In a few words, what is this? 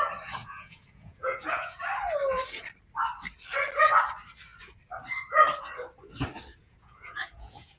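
dog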